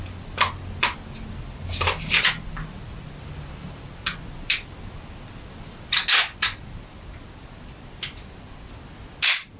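Sharp metallic clicks and clacks of an Armorer Works custom airsoft pistol being handled with its green gas magazine. There are about a dozen separate clicks, the loudest a cluster about six seconds in and one near the end.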